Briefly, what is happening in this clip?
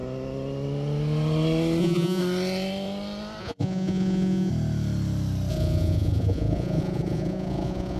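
Several motorcycles accelerating past one after another, the engine pitch climbing as each pulls through the bends and dropping away as it passes.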